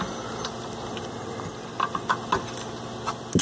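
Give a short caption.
Diagonal flush cutters snipping off soldered capacitor leads on the back of a circuit board: a handful of sharp, irregular snips.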